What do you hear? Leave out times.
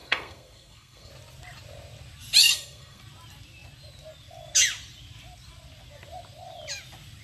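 Red-breasted parakeets calling: short, harsh squawks that drop in pitch, some single and some in quick bunches, over a steady low hum.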